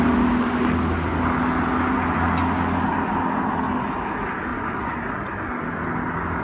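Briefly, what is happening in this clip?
City street traffic: motor vehicles passing.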